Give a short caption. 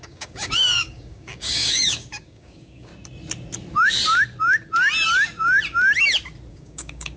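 Indian ringneck parakeets calling: a steady string of short, sharp chirps and squawks.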